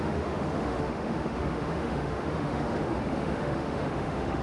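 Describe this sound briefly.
Loud, steady drone of heavy engines from the passing military parade, with a low hum that holds level throughout.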